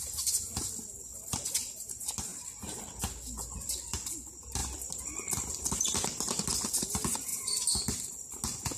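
Basketball bouncing on a concrete court, a run of uneven knocks mixed with players' running footsteps, busier about halfway through.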